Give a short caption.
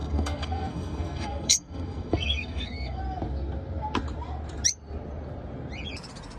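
Pet parrots in cages giving short chirps and squawks on and off throughout.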